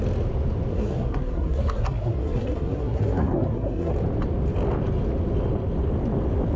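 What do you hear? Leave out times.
Steady rush of wind and road noise while riding a bicycle through city traffic, with scattered clicks.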